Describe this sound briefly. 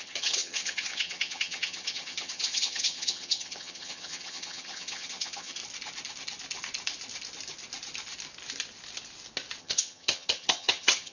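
Hard Parmesan-Romano cheese scraped back and forth on a handheld stainless-steel rasp grater, in runs of quick rasping strokes.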